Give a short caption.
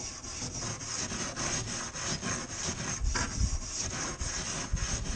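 A stiff hand brush scrubbing rapidly back and forth along a painted wooden window frame, with a few heavier bumps of the tool against the frame.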